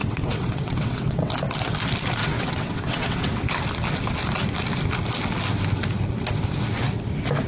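Tissue paper being pulled apart and unfolded by hand, rustling and crinkling in an irregular crackle with a few sharper crinkles.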